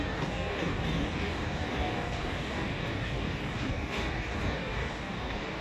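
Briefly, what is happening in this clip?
R160B Siemens subway train running from a station into a tunnel, heard from inside the car.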